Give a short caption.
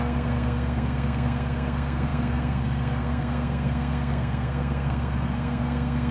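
High-voltage arc burning into a pumpkin, over a steady loud electrical hum.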